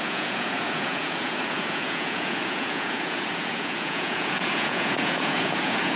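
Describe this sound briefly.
Surf breaking on a sandy beach.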